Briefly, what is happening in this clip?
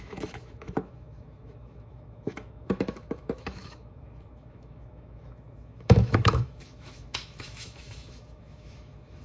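Powdered sugar being tipped from a canister into a stainless-steel saucepan: scattered light knocks and scrapes of the container against the pan.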